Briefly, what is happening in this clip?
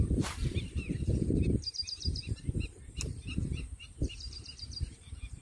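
Wind buffeting the microphone in gusts.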